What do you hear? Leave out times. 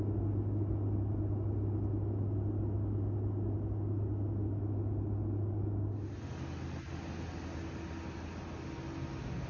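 Steady jet airliner cabin drone, heard from inside a cabin in flight, loud and low.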